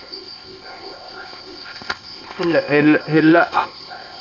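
Steady, high-pitched chorus of insects in the trees, an unbroken shrill drone in two high bands.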